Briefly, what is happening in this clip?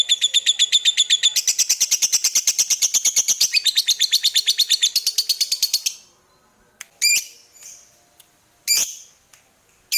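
Lovebird 'ngekek'.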